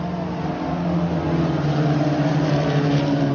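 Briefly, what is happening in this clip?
A pack of race trucks' engines running hard on an oval track, several engines overlapping.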